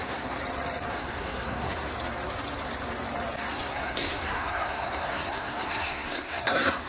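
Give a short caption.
Sauce simmering and bubbling around chicken pieces in a stainless wok: a steady hiss.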